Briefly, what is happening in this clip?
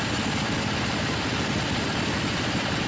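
Sawmill band saw running steadily while its blade rips lengthwise through a teak log.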